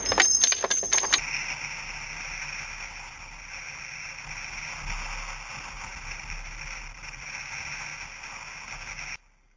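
A short burst from an M2 Browning .50-calibre heavy machine gun, about a second and a half long. It is followed by a steady vehicle running noise with a faint high whine, which cuts off suddenly near the end.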